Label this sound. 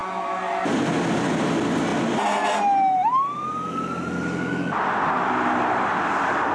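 fire truck siren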